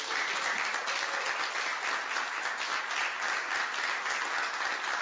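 Audience applauding, a steady crowd of hand claps.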